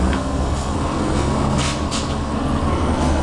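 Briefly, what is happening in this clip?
Inside a MAZ-107 city bus.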